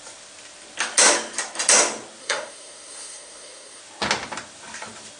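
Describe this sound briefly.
Gas hob burner being lit.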